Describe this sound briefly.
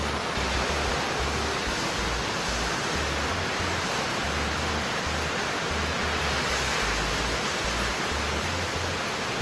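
Half Moon Brook waterfall pouring over a cliff ledge: a steady, even rush of falling water.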